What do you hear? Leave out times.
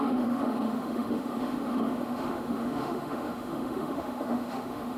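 Steady hum and hiss of an old videotape sound track, with a few faint clicks.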